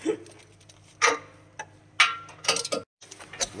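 Scattered light clicks and knocks of metal parts being handled while a chain trencher is unpacked from its wooden crate.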